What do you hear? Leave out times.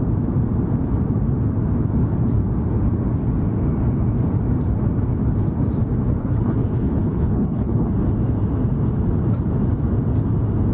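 Cabin noise inside an N700 series Shinkansen car travelling at speed: a steady low rumble and rush of wheels, track and air, with a few faint light clicks.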